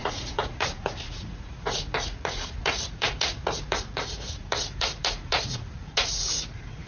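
Chalk writing on a blackboard: a quick string of short, sharp taps as each stroke lands, with a longer scratchy stroke a little after six seconds in.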